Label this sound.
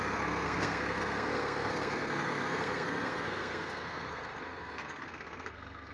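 tractor engine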